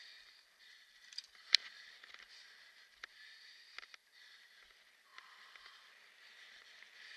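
Rushing noise of riding a kick scooter over a rough dirt and grass track, with scattered clicks and knocks from the bumps, the sharpest about one and a half seconds in.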